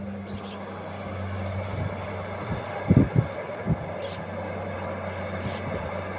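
Wheeled Fiat-Hitachi excavator's diesel engine running steadily while it swings and digs, with a few dull thumps around three seconds in and again near the end.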